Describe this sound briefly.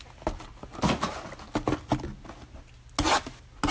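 Plastic wrapping and cardboard of a Topps Finest trading card box being torn open and handled, with scattered crackles and clicks.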